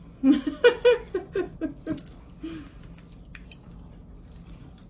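A person's voice for about two seconds, broken into short bursts, then quiet eating at the table with a few faint clicks of a fork.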